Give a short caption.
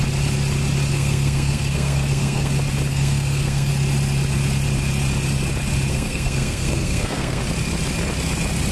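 Small motorcycle engine running steadily, heard close up from on board.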